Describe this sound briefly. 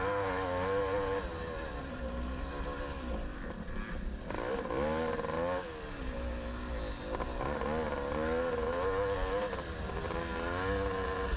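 1974 Maico 440's two-stroke single-cylinder engine being ridden hard on a motocross track, its pitch rising and falling with the throttle.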